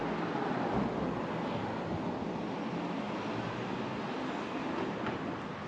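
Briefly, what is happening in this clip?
Road traffic passing on a busy city street.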